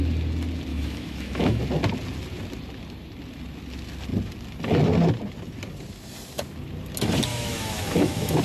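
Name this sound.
car in rain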